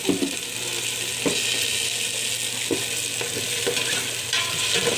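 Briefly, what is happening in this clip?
Garlic, onion and tomato sautéing in oil in a stainless steel pot: a steady sizzle, with a metal spoon stirring and scraping against the pot in frequent short clicks.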